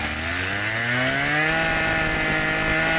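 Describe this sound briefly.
A 26cc brush cutter engine idling.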